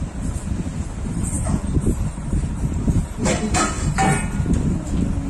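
Stainless steel plates and bowls clinking as they are handled, three sharp ringing clinks a little past the middle, over a steady low rumble.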